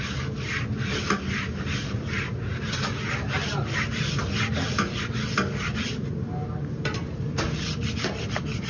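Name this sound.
grill brick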